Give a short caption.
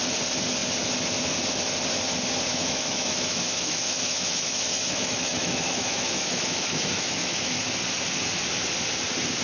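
Plastic color sorting machine for PET flakes running.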